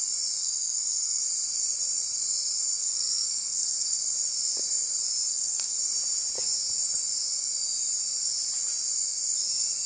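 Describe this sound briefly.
Night chorus of insects: a dense, steady high buzzing.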